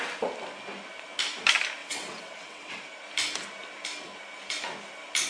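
A person biting into and chewing a flaky macadamia croissant close to the microphone: short crisp crunches of the pastry at irregular intervals, about one or two a second.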